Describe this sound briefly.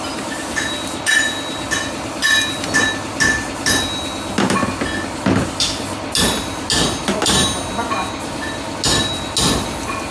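Many irregular, sharp metallic knocks, each with a brief ring, as metal steering hardware is struck with a tool during fitting. A steady low hum runs underneath.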